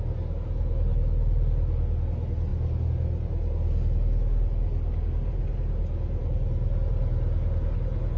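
Boat engine running steadily, heard from on board as a low, even drone.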